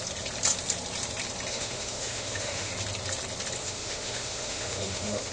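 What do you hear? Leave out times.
Food sizzling on the stove, a steady hiss.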